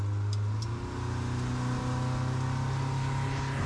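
Small motorboat's engine running under way, its steady hum rising in pitch about a second in as the boat speeds up, with water rushing past the hull.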